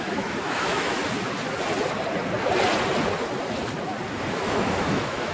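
Sea surf washing on the beach, a steady rushing that swells and eases a few times.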